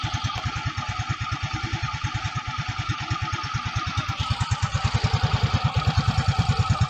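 Yamaha Mio Gear scooter's 125 cc single-cylinder fuel-injected engine idling on a cold start, an even pulse of about ten firings a second that grows louder in the second half. The idle is very low and the scooter shakes with it, which the owner takes for an abnormal idle needing adjustment by the dealer.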